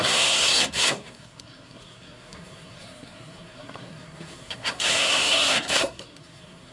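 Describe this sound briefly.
Tool work in a truck's engine bay.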